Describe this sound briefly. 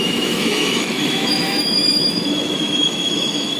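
Indian Railways passenger train running, heard from the open carriage doorway: a steady rumble of wheels on the rails with high, steady wheel squeal.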